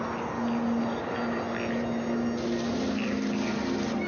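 Water from a public fountain splashing as a steady rushing hiss, which turns brighter and hissier about two and a half seconds in.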